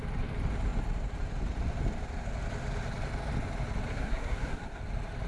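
BMW R1250GS Adventure's boxer-twin engine idling at a traffic light, under a steady, irregular low rumble of wind on the microphone.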